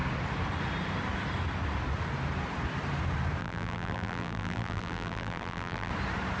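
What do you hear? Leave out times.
Steady outdoor city background noise, a low even rumble of traffic with no distinct events.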